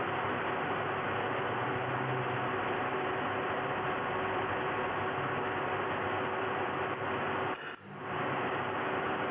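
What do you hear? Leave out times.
Loud, steady machine hiss with a faint hum, without distinct weld strikes.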